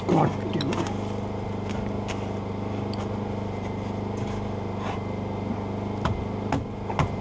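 Light scattered knocks and taps of a wooden brace being worked into place under a pickup's fuel tank, over a steady low hum, with a brief voice sound early on.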